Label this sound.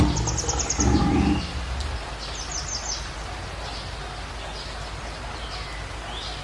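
lion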